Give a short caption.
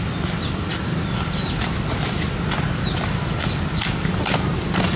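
Steady high-pitched insect chorus of crickets.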